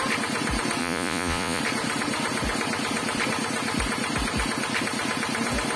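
Coconut half being scraped back and forth over the serrated metal blade of a seated coconut grater (kudkuran), a fast, even rasping rattle with an occasional low thump. It sounds like a kuliglig hand-tractor engine.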